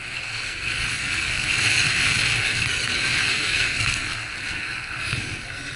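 Snowboard sliding and carving over packed snow: a steady scraping hiss that swells in the middle, over low wind buffeting on the helmet camera's microphone. A couple of sharp clicks right at the start.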